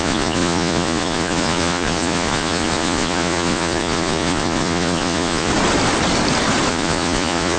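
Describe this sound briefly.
Steady rain falling.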